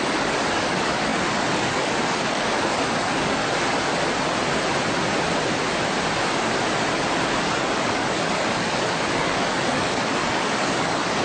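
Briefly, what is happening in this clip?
Himalayan river in flood, swollen and silt-laden, rushing past in a steady, loud, unbroken wash of water noise.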